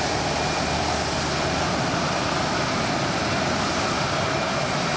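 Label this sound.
jet engine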